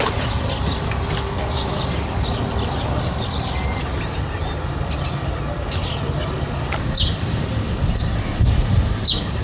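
Outdoor ambience of wind rumbling on the microphone. Short high bird chirps come several times in the second half, and a few clicks sound near the start.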